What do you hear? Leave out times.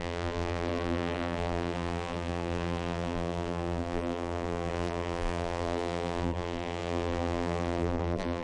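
Ocean surf washing over a rocky shoreline, with wind buffeting the microphone in a steady low rumble.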